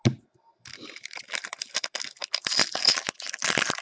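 Foil wrapper of a baseball card pack crinkling and tearing as it is ripped open by hand, starting just under a second in and growing louder toward the end. A single knock comes just before.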